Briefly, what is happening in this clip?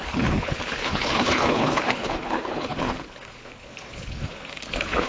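Mountain bike descending a rough dirt singletrack: tyres rolling over dirt and leaves, the bike rattling and knocking over bumps, with rumbling surges of wind and vibration on the camera.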